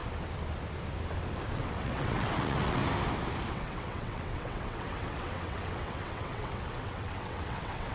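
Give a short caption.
Recorded surf of waves crashing on a rocky beach: two swells of breaking surf.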